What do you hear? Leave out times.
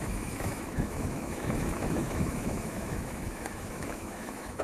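Wind buffeting the camera microphone and the tyres of a hardtail mountain bike rolling over loose dirt on a fast descent, with occasional clicks and rattles from the bike.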